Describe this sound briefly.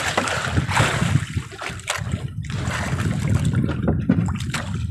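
Sea water lapping and sloshing against a small outrigger boat.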